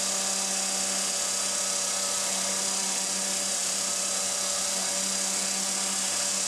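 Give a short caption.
A 1952 Heald 271 Size-Matic internal grinder running, with its grinding wheel, workhead chuck and hydraulic pump all on. It makes a loud, steady machine hum with several constant tones and a bright high hiss over it.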